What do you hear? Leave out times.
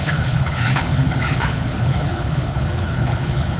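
Food sizzling on a steel teppanyaki griddle over a steady low hum, with occasional sharp clicks of metal utensils.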